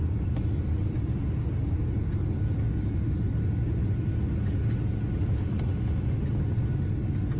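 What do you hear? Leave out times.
Boeing 777-300ER's GE90 engines at takeoff power, heard inside the cabin: a steady, loud, low roar with a faint fan whine, as the jet finishes its takeoff run and climbs away.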